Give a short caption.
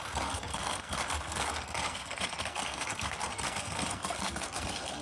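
Plastic hungry-frog marble game being played flat out: fast, continuous clicking of the frogs' levers being hammered, with small plastic balls clattering.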